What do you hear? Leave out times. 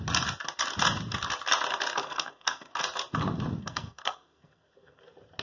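A stack of disposable plastic cups pumped like a plunger over a clogged bathroom sink drain: plastic crackling and clicking throughout, with three heavier pushes.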